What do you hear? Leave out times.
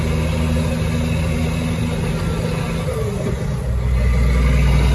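Caterpillar 3306 inline-six diesel in a heavy truck, running under load.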